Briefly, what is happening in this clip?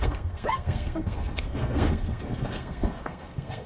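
Wind rumbling on the microphone aboard a boat at sea, with many irregular knocks and clicks of a fish being handled on the deck.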